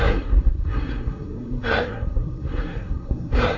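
A person breathing hard close to the microphone after a fall: three strong breaths about a second and a half apart, with a softer breath between each, over a steady low rumble.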